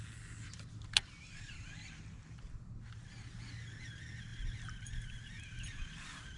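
Spinning fishing reel being cranked, a steady, slightly wavering whir, with one sharp click about half a second in, over a low steady hum.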